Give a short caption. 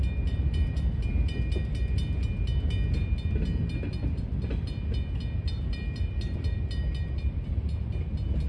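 Freight train of tank cars rolling past: a steady low rumble of wheels on rail, with thin high-pitched tones that come and go.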